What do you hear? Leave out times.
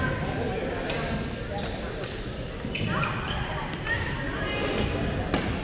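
Badminton hall during play: shuttlecocks struck by rackets in sharp pops at irregular intervals, sneakers squeaking briefly on the court floor, and players' voices in the background, all echoing in a large gym.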